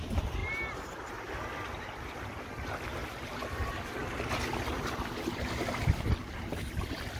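Wind buffeting the microphone over small waves washing against a sandstone rock ledge, the wind rumble strongest at the start, with a single low thump about five and a half seconds in.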